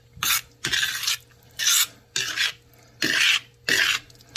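A metal utensil scraping against the bottom and sides of a stainless steel pan while stirring fettuccine in a butter and cream sauce. It is a series of short, uneven scrapes, about two a second.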